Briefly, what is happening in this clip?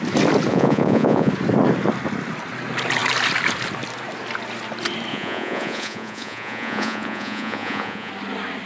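Fast-flowing river water rushing.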